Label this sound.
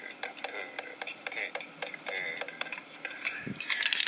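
tapping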